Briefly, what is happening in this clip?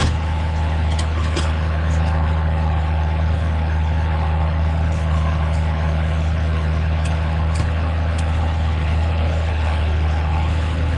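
A machine running with a steady low drone.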